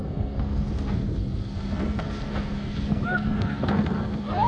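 Wind buffeting an action camera's microphone and water rushing as a towed banana boat skims over choppy sea, over a steady low hum. A rider gives a short high squeal about three seconds in and a rising shriek near the end.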